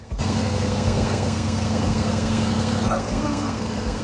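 Boat engine running steadily: a low, even hum under a rushing noise, cutting in suddenly about half a second in.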